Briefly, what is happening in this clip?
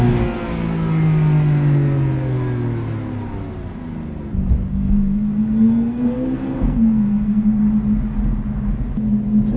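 Lamborghini Aventador Roadster's V12 engine heard from the cabin while driving.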